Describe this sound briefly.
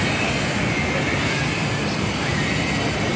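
Steady outdoor city noise: an even wash of traffic with no single event standing out.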